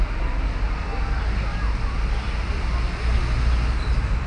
Heping Park, Hongkou District - Holiday parks
Walking through the various areas in the park, Binaural recording, Zoom H6+ Soundman OKM II